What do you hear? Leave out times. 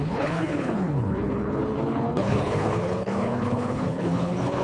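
Road-racing motorcycle engines running at idle with a steady hum.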